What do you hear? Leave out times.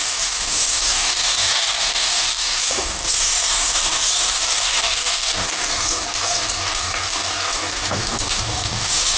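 Hard-boiled-egg burger patties sizzling as they fry in hot oil in a nonstick pan. The sizzle swells louder a few times as more patties are laid into the oil.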